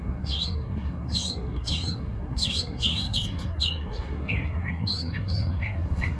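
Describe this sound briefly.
Finches chirping in quick runs of short high notes, with brief pauses between runs. A steady low rumble sits underneath.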